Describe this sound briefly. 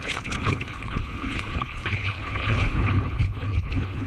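Surf water rushing and splashing over a surfboard as it rides a wave, with wind buffeting the board-mounted camera's microphone in a continuous rush.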